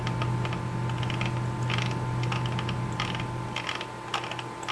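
Irregular light clicks of typing on a computer keyboard, a few a second, over a steady low electrical hum with a faint high whine.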